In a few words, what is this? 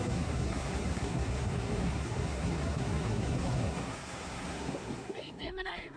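combine harvester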